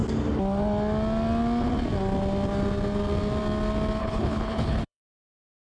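Motorcycle engine pulling away and accelerating, its pitch climbing, dropping once at an upshift about two seconds in, then climbing again. The sound cuts off suddenly about five seconds in.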